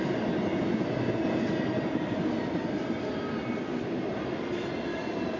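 Double-stack intermodal freight cars rolling past, a steady loud rumble and rattle of steel wheels on the rails with faint high squealing tones above it.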